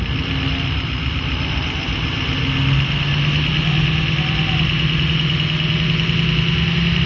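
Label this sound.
truck engine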